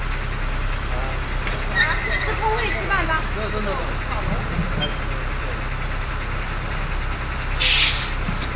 Traffic Sound, Old small streets, Narrow channel, Binaural recordings, Zoom H6+ Soundman OKM II
Shanghai, China, December 2013